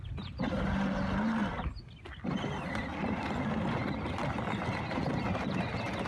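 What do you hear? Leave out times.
Electric kids' ride-on quad driving over dry dirt and brush, its plastic wheels crunching and rattling along with the motor running, with two short breaks.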